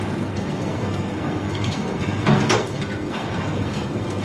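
Steady rumble of a commercial kitchen's exhaust hood fan and gas burners, with a single loud knock about two seconds in.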